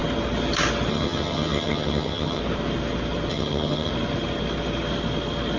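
Steady fan hum with a faint even whine, and one sharp click about a second in.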